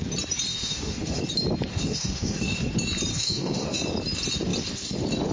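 Metal chains on a walking elephant clinking and jingling in small, irregular clinks over a loud, steady background noise.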